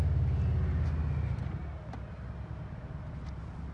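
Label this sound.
car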